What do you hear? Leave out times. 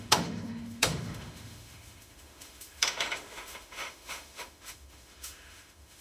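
Metal clanks and knocks as a bracket and hand tools are handled and fitted against a truck's front suspension: scattered single knocks with a brief ring.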